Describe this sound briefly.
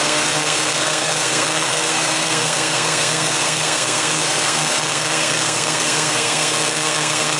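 Electric motors and propellers of a MikroKopter Koax-Quadro X8 coaxial octocopter, heard from the camera it carries, humming steadily as it hovers.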